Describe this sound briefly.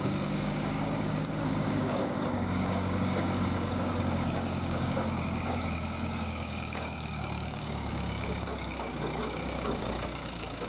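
Diesel engine of an ACE hydra crane running as the crane drives up close.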